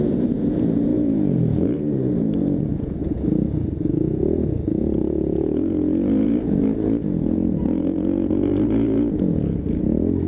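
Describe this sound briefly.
Several motocross bike engines revving hard and dropping back, their pitches rising and falling over one another.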